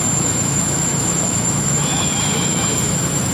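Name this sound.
insect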